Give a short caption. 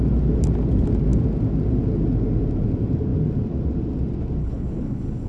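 Car cabin sound while driving: steady engine and road noise.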